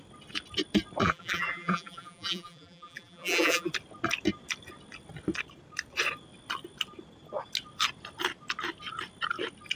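Close-up eating sounds of chicken curry and rice eaten by hand: chewing and lip smacking, with wet squishing as fingers mix rice and curry on a steel plate. The sound is a run of irregular short clicks and smacks, with louder wet bursts about a second in and again near four seconds.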